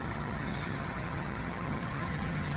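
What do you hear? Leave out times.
A heavy truck engine running steadily, working a truck-mounted crane that holds a helicopter over a lowboy trailer.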